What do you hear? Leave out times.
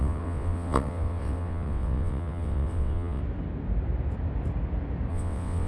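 Camera handling: a fur coat brushing over the microphone and a few knocks.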